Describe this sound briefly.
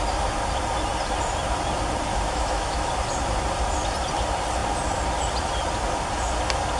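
Steady outdoor background noise, a hum and hiss with a low rumble.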